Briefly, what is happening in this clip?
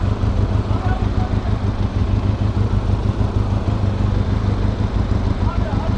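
Benelli TRK 502X's parallel-twin engine idling steadily at a standstill, with two brief louder sounds.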